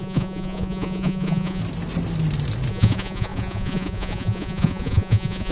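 Heavy rain drumming on a van's roof and windshield, heard from inside the cabin as a dense patter of many small hits. A low engine hum runs underneath and drops in pitch about two and a half seconds in.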